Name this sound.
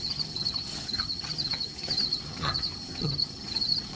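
insects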